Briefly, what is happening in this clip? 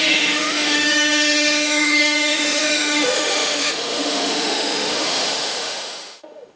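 Table-mounted router with a flush-trim bit running at full speed, trimming proud oak edging flush on an MDF board as it is fed along the fence.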